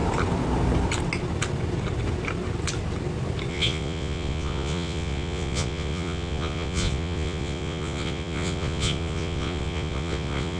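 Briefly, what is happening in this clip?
A person chewing a bite of soft egg pancake with finely chopped vegetables (gyeran mandu), faint, with scattered small mouth clicks and crunches.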